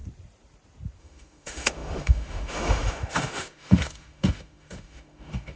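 Rustling and scraping with several dull thuds, starting about one and a half seconds in and lasting about three seconds, then a few soft knocks.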